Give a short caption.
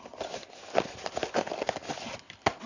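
Packaging rustling and crinkling as a light bulb is pulled out of its cylindrical cardboard carton, with a few sharp clicks and knocks.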